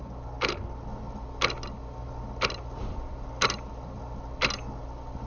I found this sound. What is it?
Sound effects > Objects / House appliances
CLOCKTick-Blue Snowball Microphone, MCU Wall Nicholas Judy TDC
A wall clock ticking.
clock, wall, Blue-Snowball, tick, Blue-brand